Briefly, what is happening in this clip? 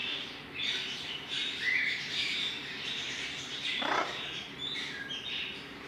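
Blue-and-gold macaw making short, scratchy sounds at irregular intervals as it works at a hazelnut with its beak.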